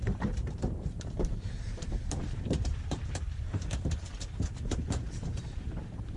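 A rapid, irregular series of sharp knocks and slaps on a small fiberglass fishing boat, over a steady low rumble of wind and water.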